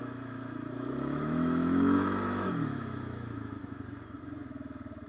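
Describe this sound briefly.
Kawasaki Brute Force 300 ATV's single-cylinder four-stroke engine under way, its revs rising and falling repeatedly with the throttle.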